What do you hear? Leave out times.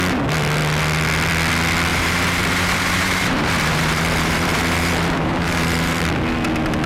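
150 cc kart engine, heard onboard, running loud at high revs.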